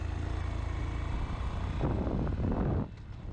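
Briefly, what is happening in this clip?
Honda Grom's 125 cc single-cylinder engine running while riding, mixed with wind rumble on the camera's built-in microphone.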